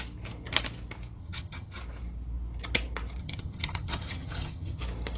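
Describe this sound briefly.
Scissors snipping into folded paper in a series of short, quiet snips, with the paper crinkling as it is handled.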